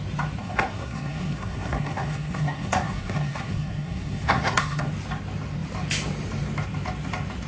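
Screwdriver tip clicking and scraping against a metal part, in irregular small taps with a few sharper clicks, over a steady low hum.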